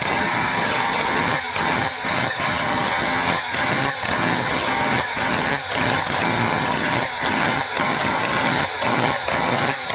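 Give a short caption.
Two-stroke chainsaw running under load, its chain ripping lengthwise through a squared log to saw out a plank.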